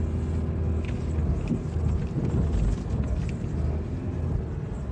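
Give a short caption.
Steady low rumble of a car driving on a snow-covered road, heard from inside the cabin.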